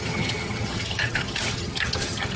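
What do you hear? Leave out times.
Five-week-old puppy eating dry kibble from a stainless steel bowl: a continuous run of small crunches and clicks as it chews and its paws and muzzle knock the pellets against the metal, over a low steady hum.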